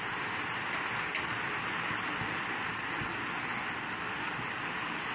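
Shredded cabbage and vegetables sizzling steadily in a nonstick frying pan while a spatula stirs them, with a couple of light spatula taps about a second and a second in.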